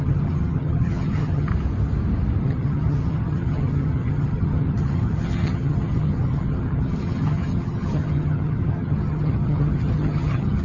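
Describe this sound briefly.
Steady low rumble of a train heard from inside the carriage as it rolls slowly along a station platform.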